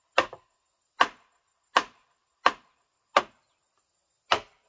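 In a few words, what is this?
wood chopping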